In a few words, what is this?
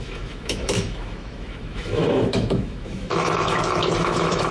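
water tap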